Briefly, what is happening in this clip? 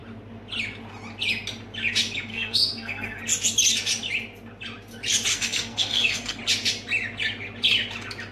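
Budgerigars chattering: a quick, continuous run of short squawks and chirps in the cage, over a steady low hum.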